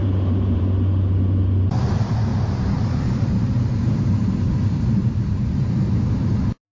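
Cabin noise of a Cessna 208 Caravan single-engine turboprop: a loud, steady low drone in flight. After a cut about one and a half seconds in, it turns to a rougher rumble with more hiss as the plane rolls along a dirt airstrip.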